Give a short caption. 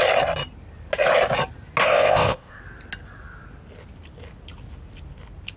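Steel tumbler scooping crushed ice out of a clay pot: four short rasping scrapes of ice against metal and clay, with light clinks in between.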